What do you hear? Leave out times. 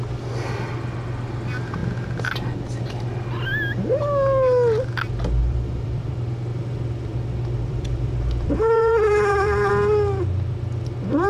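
Mother cat in labour yowling: three drawn-out, pitched cries, the last two longer and louder, over a steady low hum.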